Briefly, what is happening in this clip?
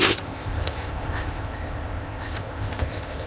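Wrapping paper and a plastic zip bag crinkling and rustling as gloved hands handle them, with small handling taps throughout.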